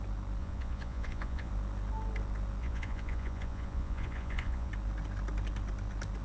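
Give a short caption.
Computer keyboard keys being typed, an irregular run of light clicks, over a steady low hum.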